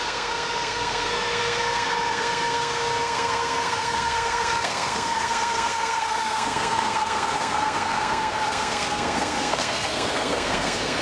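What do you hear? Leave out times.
Freight train locomotives sounding a sustained multi-tone horn chord as they approach and pass.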